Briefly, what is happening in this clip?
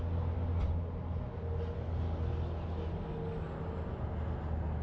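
Large diesel truck engine idling steadily: a low, even rumble with a faint hum above it.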